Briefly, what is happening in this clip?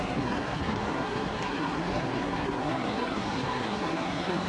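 Steady low drone of a large Ro-Ro passenger ferry's diesel engines and machinery as the ship passes close by.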